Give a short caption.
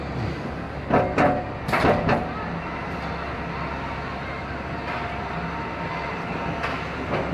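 Roller coaster train rolling slowly into its station on the brake run, a steady low rumble and hum of wheels and drive tyres.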